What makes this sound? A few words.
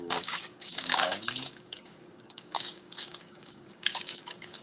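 marker writing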